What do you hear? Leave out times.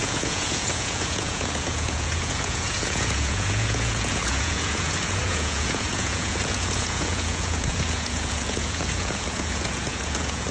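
Steady rain falling, with many small drop ticks and a low rumble underneath.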